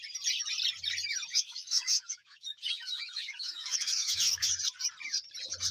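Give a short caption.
A flock of budgerigars chattering and chirping all at once, many birds overlapping in a continuous high twittering, with a few soft low bumps underneath.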